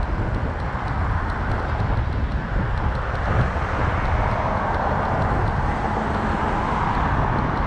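Steady road and traffic noise heard from a moving bicycle, with a low churning rumble of wind on the microphone.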